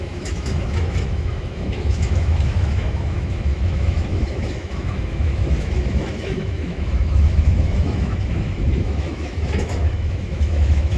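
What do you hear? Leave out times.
Freight train passing.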